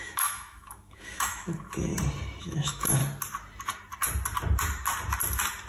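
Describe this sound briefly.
Hard plastic clicks and knocks of a bicycle phone holder being handled and pressed onto its handlebar mount.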